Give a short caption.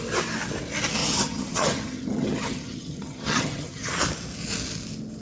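Athletic tape being peeled off its roll and pulled around an ankle: a series of short peeling sounds.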